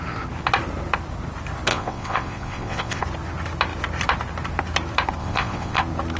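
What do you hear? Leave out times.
Scattered small clicks and metallic taps as a clutch slave cylinder is worked up into place on a ZF 5-speed manual transmission's bellhousing, hardware knocking against the aluminium case, over a steady low hum.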